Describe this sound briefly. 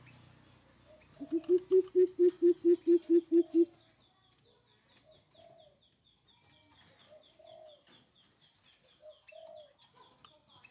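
Greater coucal hooting: two runs of about ten deep, evenly spaced hoots.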